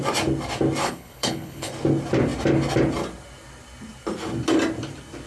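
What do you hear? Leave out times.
A metal spatula scraping and clicking against a large metal cooking tray as flatbreads are turned and pressed while they cook.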